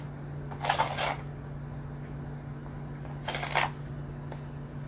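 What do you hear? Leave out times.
Red plastic measuring cup scooping, scraping and pouring granulated sugar in several short rustling bursts.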